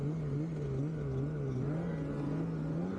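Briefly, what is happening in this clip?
Polaris 9R snowmobile's two-stroke engine running at wavering part throttle.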